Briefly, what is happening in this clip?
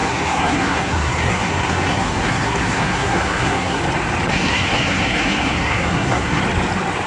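Steady trickle of water circulating in a backyard aquaponics fish tank.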